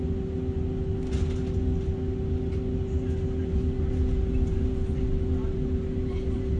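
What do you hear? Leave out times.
Tram running along the street, heard from inside the car.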